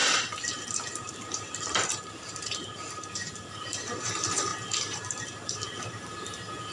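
Hand squeezing and mixing thick urad dal (medu vada) batter in a steel bowl: faint wet squishing. A sharp click comes just after the start, and a softer one about one and a half seconds in.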